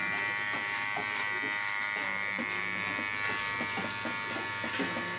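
Electric hair clipper with a 1.5 guide comb buzzing steadily as it cuts short hair.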